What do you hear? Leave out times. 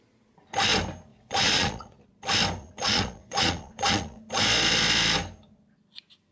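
DCR942 industrial overlock machine running in short bursts as it overcasts the edge of a knitted piece.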